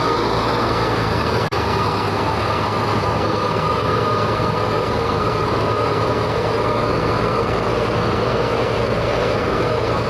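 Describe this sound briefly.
Massey Ferguson 260 Turbo tractor's diesel engine running steadily at about 1800 rpm. A working grain thresher's run is mixed in with it.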